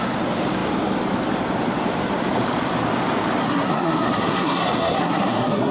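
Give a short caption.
Street traffic noise.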